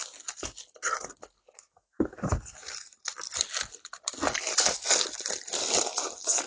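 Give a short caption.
Plastic shrink-wrap being torn and crinkled off a new tarot deck's box: irregular crackling rustles.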